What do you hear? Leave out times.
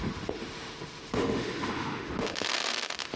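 Magnum Radiant Spirals, a Category 2 consumer firework, firing.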